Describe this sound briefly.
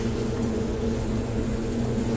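A steady motor hum with a few faint pitched tones runs throughout. Over it are light knocks of a spatula stirring jackfruit pieces and masala in a nonstick kadhai.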